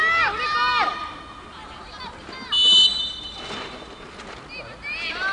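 Referee's whistle blown once, a steady shrill tone lasting just under a second about two and a half seconds in, signalling the restart of play after a cooling break. Before it, high-pitched shouts of women players calling out on the pitch.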